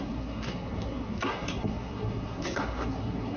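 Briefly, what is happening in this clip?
Kitchen knife slicing a carrot on a wooden cutting board.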